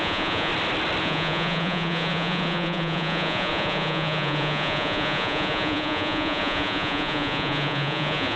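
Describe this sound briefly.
Loud wind rushing over the microphone of a camera riding on a Multiplex Mentor electric RC plane in flight. Under it, the whine of the plane's electric motor and propeller, its pitch rising and falling as the throttle changes.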